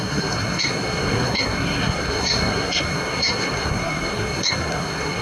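Black-winged stilt calling: five short, high, sharp notes about a second apart, over a low steady background rumble.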